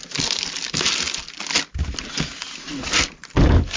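Clear plastic wrapping crinkling around cardboard boxes as they are handled and lifted out of a shipping carton, with a dull thud about three and a half seconds in as a box is set down.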